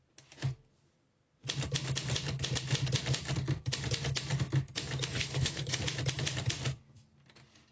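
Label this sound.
typewriter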